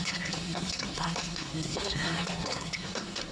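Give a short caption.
A metal spatula scraping and clicking against a stone-coated wok in quick, irregular strokes, stirring chopped onion, garlic and ginger as they sizzle. A steady low hum runs underneath.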